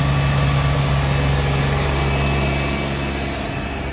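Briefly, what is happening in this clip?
Small diesel tractor engines running steadily while towing trolleys.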